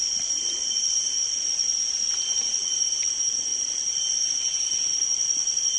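Steady chorus of insects, several constant high-pitched tones layered over one another without a break.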